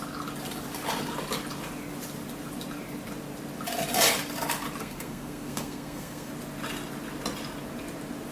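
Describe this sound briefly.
Scattered clinks and knocks of hand-drip coffee gear being handled on a wooden counter: a stainless kettle set down, and a ceramic dripper and glass server moved about.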